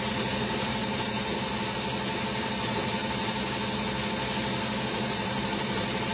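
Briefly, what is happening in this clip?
Beko WRE6512XWWE front-loading washing machine in its spin cycle.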